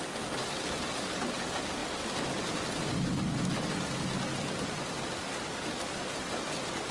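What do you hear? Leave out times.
Steady rain with rumbles of thunder.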